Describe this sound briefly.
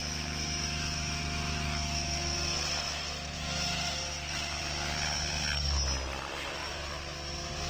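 Mikado Logo 500 electric RC helicopter in flight.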